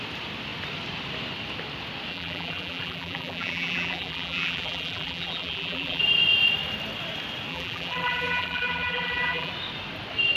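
Busy street traffic with vehicle engines running and several horns honking: short high toots about three and a half and five and a half seconds in, a longer, lower horn blast for about a second and a half around seven and a half seconds in, and another loud high toot near the end.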